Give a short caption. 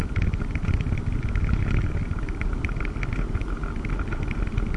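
Inside a vehicle driving on a dirt road.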